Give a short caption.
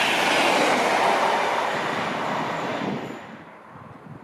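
InterCity 225 train (electric locomotive hauling Mark 4 coaches) passing close by.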